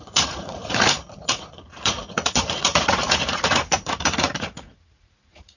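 Two Beyblade Burst spinning tops clacking against each other and rattling on a plastic stadium floor. Scattered sharp clacks build into a fast, dense clatter that stops suddenly about four and a half seconds in as the tops lose spin and come to rest.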